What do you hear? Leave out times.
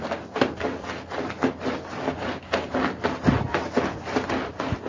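Push broom scrubbing a wet, soap-lathered rug in quick, repeated back-and-forth strokes, the bristles swishing through the foamy pile.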